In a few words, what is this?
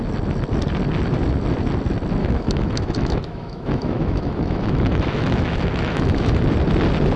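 wind noise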